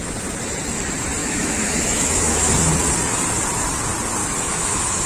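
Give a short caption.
A car passing close by on a wet road, its tyres hissing on the wet asphalt.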